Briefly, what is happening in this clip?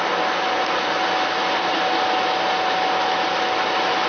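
Waterjet-propelled coast guard patrol vessel running at speed.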